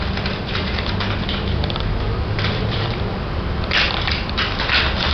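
A kitten's paws and claws scrabbling and tapping on a tiled floor as it bats a small toy about: irregular light scratchy clicks in clusters, busiest over the last couple of seconds.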